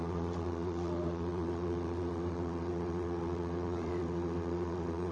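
MX152 rice combine harvester running steadily, its engine and threshing machinery giving a constant hum over a low drone.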